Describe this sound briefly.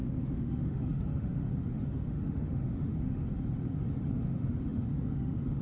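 Steady low drone inside the cabin of an Airbus A330neo airliner in flight: its Rolls-Royce Trent 7000 engines and rushing airflow, unchanging throughout.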